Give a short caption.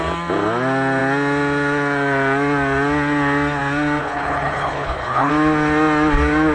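Off-road vehicle engine revving hard and easing off again and again, its pitch climbing and dropping with each throttle change.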